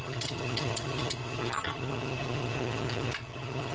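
Small metallic clicks and ticks of a screwdriver driving the last bridge plate screw into the metal side plate of a Daiwa Sealine 47H fishing reel, with one sharper clink about halfway through, over a steady low hum.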